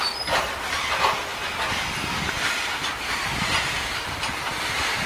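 Covered goods wagons of a freight train rolling past: a steady rumble of wheels on the rails, with irregular clacks as the wheels cross rail joints.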